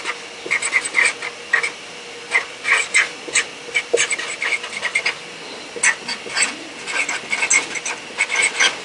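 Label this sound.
marker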